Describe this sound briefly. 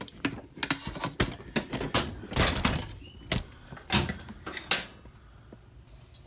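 Wrenches and metal fittings clinking and knocking as they are handled on a workbench.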